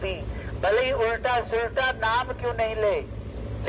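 Speech in a continuous flow, over a steady low hum.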